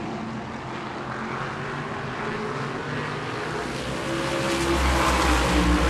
Stafford Speedway - Open Modified Heat Races
Heat Races for the upcoming 81 lap open modified race